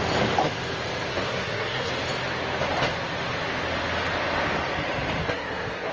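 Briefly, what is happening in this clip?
KTR 700 series single-car diesel railcar running close by.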